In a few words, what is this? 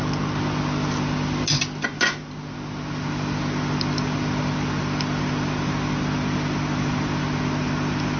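hand tools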